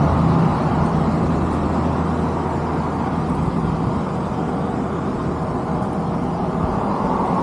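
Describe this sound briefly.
Road traffic noise.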